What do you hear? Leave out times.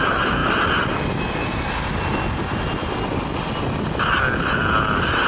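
Boeing 757 jet airliner taxiing past, its twin turbofan engines running at low thrust with a steady noise.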